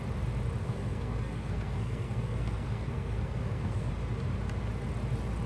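Steady low background hum, unchanging throughout, with no distinct strokes or events over it.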